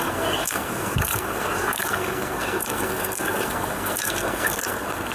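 A person chewing a mouthful of hand-mixed rice, with wet, irregular mouth clicks and smacks, and fingers mixing rice on a metal plate.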